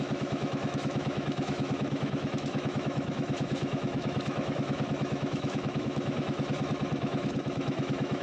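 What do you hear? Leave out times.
Small outrigger fishing boat's (bangka's) engine running steadily at an even speed with the boat under way, a loud constant drone that neither rises nor falls.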